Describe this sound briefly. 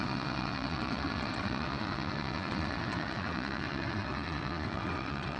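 Model freight train rolling along layout track: a steady running noise with faint, irregular light clicks of the wheels over the rails.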